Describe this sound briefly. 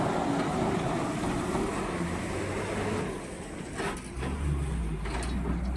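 An Ashok Leyland lorry's diesel engine running under load as the truck drives off a ferry ramp and up the riverbank.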